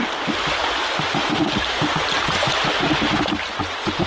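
Walking with a camera mounted on a backpack shoulder strap: quick, irregular knocks and rustles of strap, gear and footsteps several times a second, over a steady rushing hiss.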